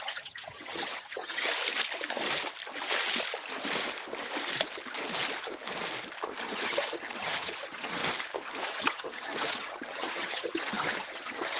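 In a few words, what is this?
water splashing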